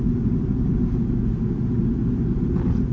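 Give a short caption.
Propane burner under a cast iron disco wok, running with a steady deep rumble. A few faint scrapes and taps come from a paper towel wiping thin coats of oil into the hot wok to season it.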